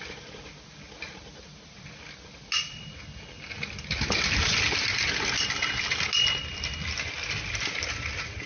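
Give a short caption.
Lionel wind-up Mickey Mouse handcar running on tinplate O gauge track, its clockwork whirring as it comes and goes, with about seven sharp metallic pings that each ring briefly.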